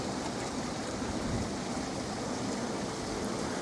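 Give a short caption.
Steady, even rush of water with no distinct splashes or knocks.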